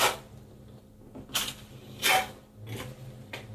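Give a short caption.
Steel notched trowel scraping thin-set mortar across a wall in several short strokes.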